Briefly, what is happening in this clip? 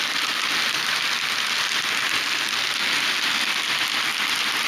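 Model railroad coal train of hopper cars and a caboose rolling past on the track.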